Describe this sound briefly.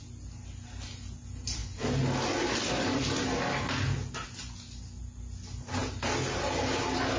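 Blue painter's tape being peeled off a painted tabletop in long strips.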